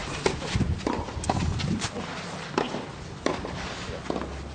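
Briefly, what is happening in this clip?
Outdoor tennis court sound.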